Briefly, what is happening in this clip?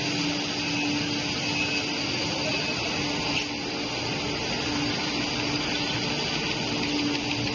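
Four-screw cast stretch film extrusion line running: steady, unchanging machine noise with a held low hum.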